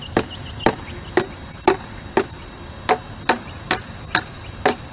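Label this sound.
hammer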